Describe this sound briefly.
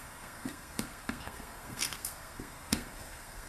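Metal spoon stirring a wet paste of harissa, oil and cumin in a ceramic bowl.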